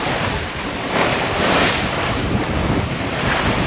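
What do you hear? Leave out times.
Wind buffeting the microphone over the rush of waves and water streaming along the hull of a sailing yacht under way in a fresh breeze.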